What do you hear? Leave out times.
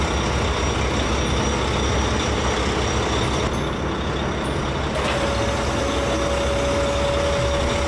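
Heavy machinery engines running steadily.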